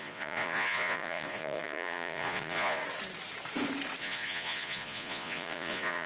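Long metal ladle stirring curry and knocking against the rim of a large aluminium cooking pot, with short clanks scattered through, over background voices.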